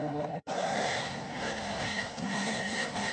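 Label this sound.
SUV engine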